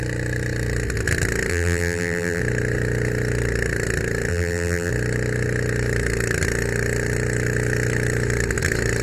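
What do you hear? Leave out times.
A fire department pickup truck's engine running steadily as the truck drives along a rough dirt track.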